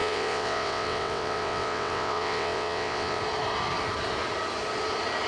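Jet airliner engines running on the ground: a steady rush with a few held whining tones.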